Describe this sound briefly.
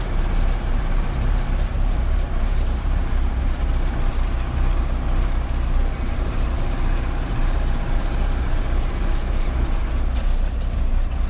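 Zetor 7011 tractor's four-cylinder diesel engine running under way, heard from inside the cab.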